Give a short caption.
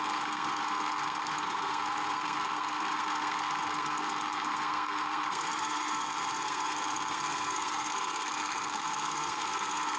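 Cordless rotary hammer drill running with its chuck removed, a bit pressed against the spindle so the hammer mechanism engages: a steady, very fast mechanical rattle of blows, rated at about 5,000 to 6,000 a minute.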